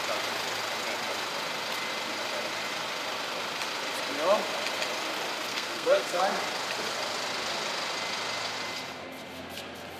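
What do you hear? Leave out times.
Steady noise of a parked minibus idling.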